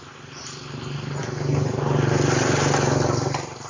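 A motor vehicle passing by: engine noise swells to a peak about three seconds in and then fades away.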